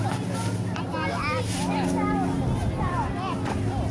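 Unintelligible chatter of several voices over a steady low engine hum, with a few sharp clicks; the loudest click comes near the end.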